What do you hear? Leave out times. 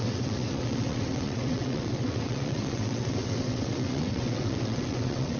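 Compressed-air paint spray gun hissing as 2K primer is sprayed onto a truck door.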